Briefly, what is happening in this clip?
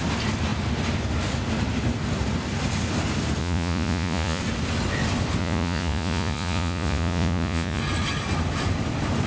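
Freight train cars, coil-steel cars and tank cars, rolling steadily past: a continuous rumble of steel wheels on rail with clickety-clack over the rail joints.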